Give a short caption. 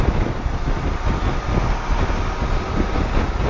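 Motorcycle riding at road speed: wind rushing and buffeting over the microphone, with the engine and tyre noise underneath.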